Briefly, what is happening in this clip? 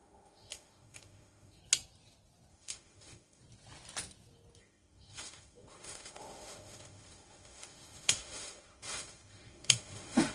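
Hand pruning shears snipping ficus branches.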